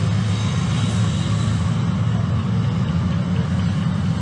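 Heavy truck's engine running close by, a steady low drone that holds even throughout.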